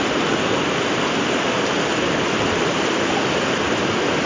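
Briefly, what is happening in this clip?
Fast mountain river rushing over rocks in rapids: a loud, steady roar of white water.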